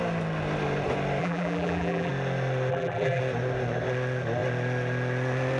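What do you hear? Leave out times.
Chevrolet V8 of a 1990 Beretta Trans-Am race car at racing speed, heard from inside the cockpit. The engine note climbs under throttle and drops sharply at each gear change or braking point, over and over through a lap.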